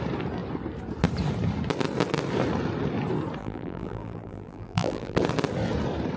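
Fireworks display: sharp bangs of shells bursting, a quick cluster of several about one and a half seconds in and two more a little past halfway, over a continuous din of further bursts and their echoes.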